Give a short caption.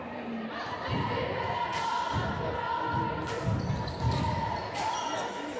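Basketballs dribbling on a hardwood gym floor during a game, with sharp bounces echoing in a large hall over a crowd's voices.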